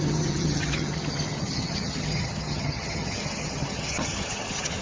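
Food frying in a hot pan, a steady sizzle, with a single sharp click about four seconds in.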